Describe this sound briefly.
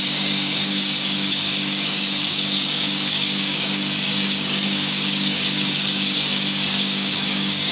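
Vacuum motor of an upholstery cleaning machine running steadily, a low hum with a high whine, as its plastic nozzle works over sofa fabric.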